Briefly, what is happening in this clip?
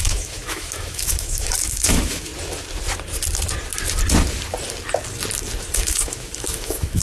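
Hand butchering of a calf carcass during deboning: irregular clicks, knocks and scrapes of tools on meat and bone.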